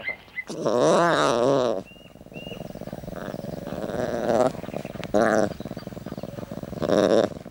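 Lion cubs calling: four wavering, pitched calls, the first and loudest about half a second in, a longer one in the middle, then a short one and a last call near the end.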